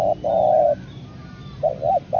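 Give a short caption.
Spotted dove cooing loudly and persistently, its low coos coming in quick runs of two to four notes over and over: the calling of a decoy dove used to lure wild spotted doves. Faint chirps from small birds sound in the background.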